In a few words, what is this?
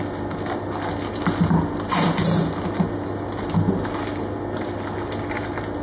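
plastic film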